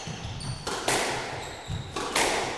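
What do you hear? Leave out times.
Squash rally in an enclosed court.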